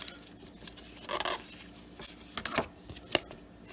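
Glossy baseball trading cards being handled and slid off one another in a stack: a handful of soft flicks and rustles at irregular moments, with one slightly longer rustle about one and a half seconds in.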